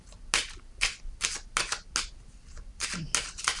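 A deck of cards being shuffled by hand: a string of short, crisp swishes, about two or three a second.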